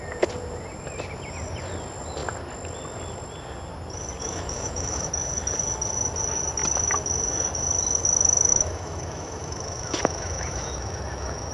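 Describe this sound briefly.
High-pitched insects trilling in thick vegetation: a thin steady trill.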